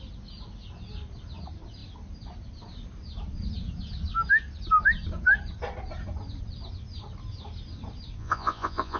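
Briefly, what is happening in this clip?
Broody hen sitting over her chicks.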